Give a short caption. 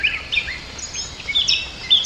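Wild birds calling and singing, many short chirps and whistled notes overlapping.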